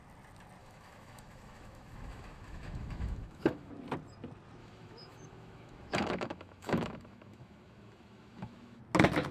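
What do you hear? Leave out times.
Pickup truck doors and gear being handled: a series of thunks and knocks as the crew-cab rear door is worked and things are put into the cab, over steady outdoor background noise.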